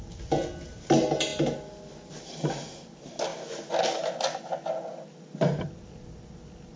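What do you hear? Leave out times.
Metal knocks and rattles from the Y3700 AHL's head housing and chrome rim being handled on its pleated cartridge filter.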